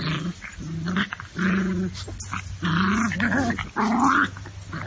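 Six-week-old Epagneul Breton (Brittany) puppies growling at each other while play-fighting: a string of about five short growls, some wavering in pitch, the loudest near the end.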